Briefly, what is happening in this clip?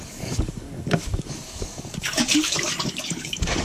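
Water splashing and gurgling as a freshly caught bass goes into the water, with sharp knocks of handling on the boat.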